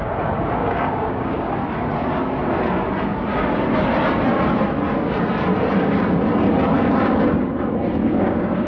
On the river bank, There are fighters taking off in the distance, Zoom H2n MS+XY
15 September 2017, 14:18